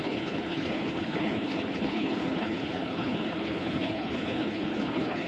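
Steady roar of a large high-pressure gas burner heating a big cooking pot: an even, unbroken rushing noise.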